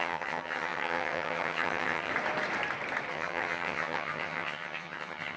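Audience applauding at the end of a dance number, dense steady clapping with a few voices calling out over it.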